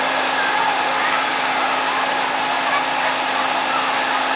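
Steady machine drone, like a motor-driven blower running, with a constant low hum and no change in pitch; faint voices far off.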